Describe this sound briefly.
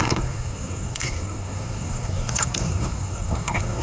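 Scattered clicks, knocks and rattles of fishing gear and pliers being handled while a small fish is unhooked.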